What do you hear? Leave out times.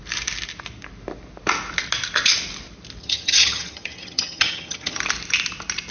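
Small plastic letter beads rattling inside a plastic bottle as it is shaken and tipped, with clusters of clicks as they spill out. There are two short rattles early on.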